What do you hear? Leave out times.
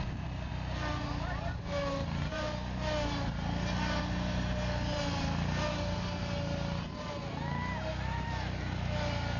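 Lawnmower engine running steadily, with people's voices chattering over it.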